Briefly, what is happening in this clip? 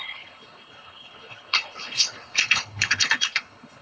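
Computer keyboard typing: irregular runs of quick keystrokes.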